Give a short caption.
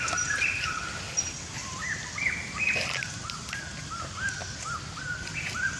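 Wild birds chirping in repeated bursts of short, quick chirps, over a steady low background hum of outdoor ambience.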